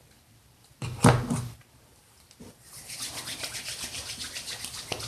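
Hands rubbing a dollop of hair cream between the palms: a rapid, wet rubbing that starts about two and a half seconds in and stops near the end. About half a second in there is a brief, louder sound.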